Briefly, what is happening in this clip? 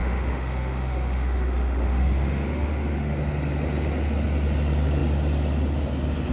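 John Deere 9400 4WD tractor's diesel engine running as the tractor drives.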